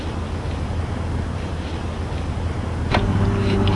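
Sharp wooden click from the back of a large-format wooden view camera as the ground glass frame is worked loose, about three seconds in, over a low background rumble. A steady low drone sets in with the click and runs on.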